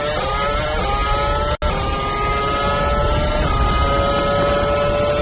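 Formula One car engine heard onboard at high revs, its pitch climbing in small steps through gear changes. A brief dropout comes about one and a half seconds in, and after it the engine holds a near-steady high note.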